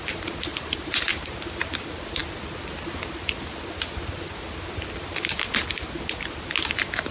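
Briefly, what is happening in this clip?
Plastic clicks and clacks of a 3x3 mirror cube's layers being turned quickly by hand during a solve. They come in irregular bursts of rapid turns separated by short pauses.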